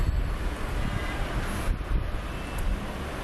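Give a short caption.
Loud, steady rumbling background noise, heaviest in the low end.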